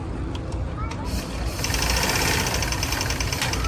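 Black sewing machine stitching in a fast, even run that starts about a second in and stops just before the end, over a steady background rumble.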